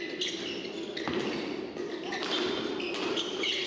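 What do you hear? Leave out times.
Badminton players' court shoes squeaking on the court floor, with a few sharp taps, over the steady background noise of a large indoor hall.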